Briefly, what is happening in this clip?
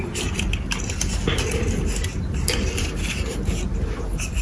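Paintbrush dabbing and scraping a gritty mix of paint and weathering powder onto a plastic model wagon body: faint, irregular scratchy brushing.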